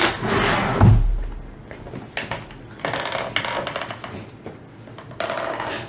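Cardboard Topps Pristine card boxes handled and set down on a tabletop: a sharp knock, then a heavier thud about half a second in, followed by stretches of scraping and rustling as the boxes are shifted.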